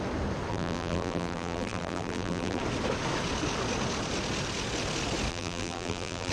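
Sea surf washing against the rocks of a jetty, with wind on the microphone: a steady rushing noise.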